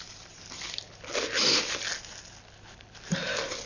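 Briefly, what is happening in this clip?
Paper tissue rustling as it is unfolded.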